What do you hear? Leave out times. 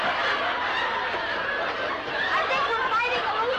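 Studio audience laughing.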